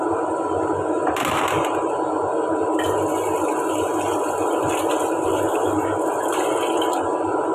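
Kitchen tap water running into a sink while dishes are washed by hand, with a loud clatter of dishes about one and a half seconds in and a few lighter knocks of crockery after.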